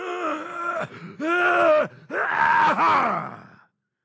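A man's loud, drawn-out groaning cries in three long swells, imitating a manifesting demon. The second rises and falls in pitch, and the last is held and then trails away, acting out the manifestation peaking and dropping off as the spirit leaves.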